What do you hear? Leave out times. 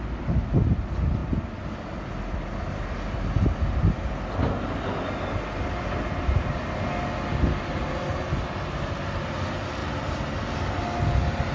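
A large four-wheel-drive John Deere tractor's diesel engine running steadily under load as it pushes and packs chopped corn silage up the pile.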